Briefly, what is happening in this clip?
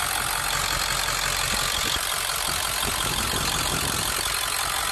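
Ford 7.3 Powerstroke V8 turbo diesel idling steadily, heard up close from the open engine bay.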